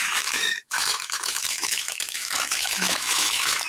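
Small plastic zip-top bags of diamond painting drills crinkling and rustling as they are handled, with a brief break just before a second in.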